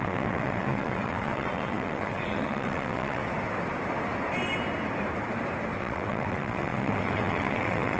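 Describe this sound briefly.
Steady city road-traffic noise, an even rumble and hiss of passing vehicles, with a few brief faint high-pitched sounds over it.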